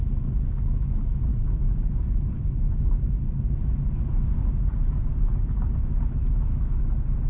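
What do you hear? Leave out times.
Steady low rumble of a car driving slowly, heard from inside the vehicle: engine and tyre noise.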